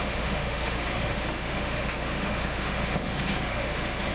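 Tractor engine running steadily with an even low hum, with a few light clicks over it.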